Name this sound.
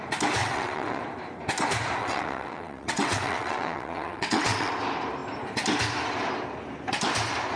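pile driver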